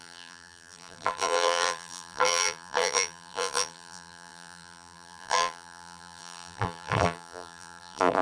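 A knife scrapes chopped tarragon off a wooden chopping board into a stainless steel soup pot, in several short rasping strokes. There are a few sharper knocks in between as the board meets the pot's rim.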